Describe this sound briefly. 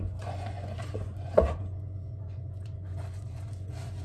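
A silicone spatula and spoon scrape mashed potato out of a stainless steel saucepan into a plastic container, in two spells of scraping.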